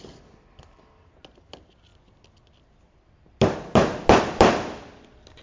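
Hammer blows: four sharp strikes in quick succession, about three a second, each ringing out briefly. Fainter handling clicks come before them.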